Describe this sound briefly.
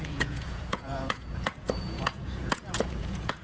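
Carving hatchet (Gränsfors Large Carving Axe) chopping a green walnut ladle blank held upright on a wooden chopping stump.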